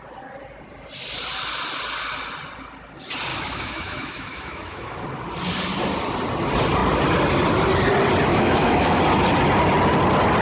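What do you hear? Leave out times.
New York City subway train in the station.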